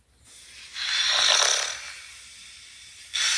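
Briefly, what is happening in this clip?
A child making pretend snoring sounds with her breath: two long breathy breaths, the first swelling and fading.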